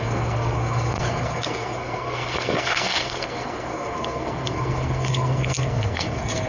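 Crickets chirping steadily in a high, fast pulsing trill, with a few short sharp clicks and scratches on top, the loudest about five and a half seconds in.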